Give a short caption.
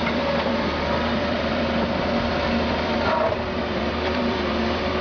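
Doosan DX180 LC excavator's diesel engine running steadily as the machine works.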